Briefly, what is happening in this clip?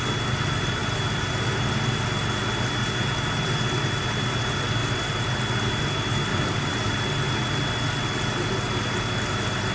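Aquarium air pump humming steadily, with a constant thin high whine, while its air stone bubbles in the tank.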